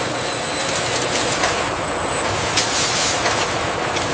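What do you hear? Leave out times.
Industrial printing and inspection machinery running steadily.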